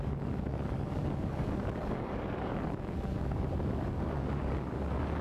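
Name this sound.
drone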